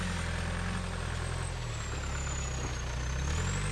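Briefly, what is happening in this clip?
Mahindra Thar's engine running in low gear while crawling over boulders, its revs rising and easing off again and again. A thin high whine rises and falls in pitch along with it.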